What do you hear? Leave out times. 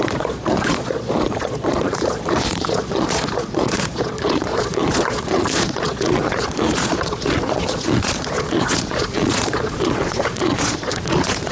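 A pony grazing close up, tearing off mouthfuls of grass and chewing.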